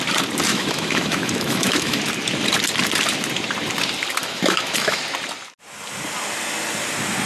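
Geothermal mud pot bubbling: irregular plops and pops of bursting mud bubbles over a steady rushing noise. Almost six seconds in the sound cuts out briefly and gives way to a steady rushing background with no pops.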